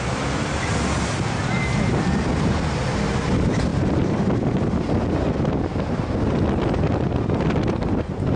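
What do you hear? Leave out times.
Steady low rumble of a moving vehicle and road traffic, with wind buffeting the microphone and chatter from a busy street crowd.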